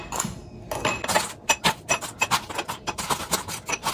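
Ice cubes lifted with metal tongs from a stainless steel bowl and dropped into a glass: a quick, irregular run of clinks and clatters of ice and tongs against the bowl and glass, a few of them ringing briefly.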